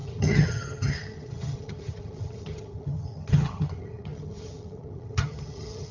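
A man moving about a small bathroom and sitting down on a toilet: a few soft knocks and bumps, the loudest a little before halfway, with rustling of clothing. A faint steady hum runs underneath.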